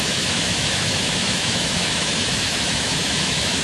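Steady rushing hiss of background noise, even in level throughout, with no distinct calls or pecking sounds standing out.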